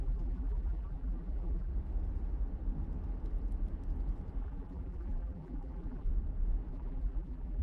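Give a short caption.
Car driving on a rain-wet road: a steady low rumble of tyres and engine.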